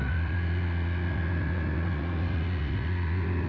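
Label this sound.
ATV engine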